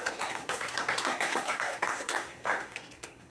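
Hands clapping in a short round of applause, many quick claps that thin out and stop about three seconds in.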